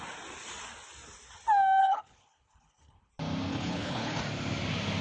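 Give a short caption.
Water splashing in a small pool.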